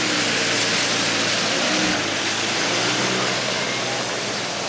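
Off-road 4x4's engine revving and pulling under load as it drives through the course, its pitch rising and falling, with a broad rushing noise over it.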